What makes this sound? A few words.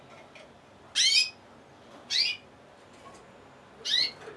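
canary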